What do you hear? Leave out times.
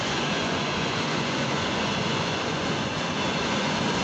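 Freight train's wagons rolling past at speed: a steady rumble of steel wheels on the rails.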